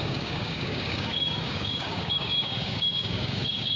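Street traffic: motorbike, scooter and auto-rickshaw engines running in a steady din. From about a second in, a run of short, high beeps repeats several times.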